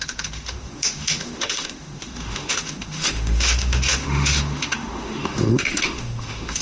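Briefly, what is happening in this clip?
Irregular light clicks and taps of a 2.5 mm hex screwdriver and small screws as the screws are worked out of the plastic cover on a Xiaomi M365 Pro scooter's front fork.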